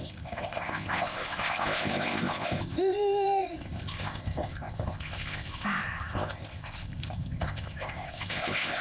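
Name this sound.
water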